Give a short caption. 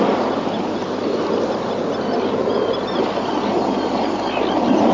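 Sea waves washing in on a rocky shore below cliffs.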